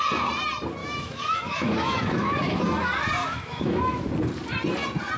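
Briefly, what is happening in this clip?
A crowd of schoolchildren shouting slogans together as they march, many young voices overlapping.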